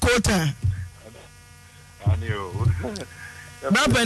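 A person's voice speaking in short bursts, with a pause of about a second and a half between, over a steady electrical hum.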